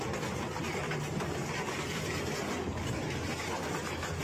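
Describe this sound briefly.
Twin-shaft shredder's toothed cutter discs crushing and tearing a painted sheet-steel object with a tubular frame. A continuous grinding crunch of bending, tearing metal runs over the steady hum of the drive, with scattered sharp cracks.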